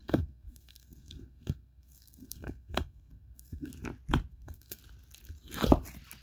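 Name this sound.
slime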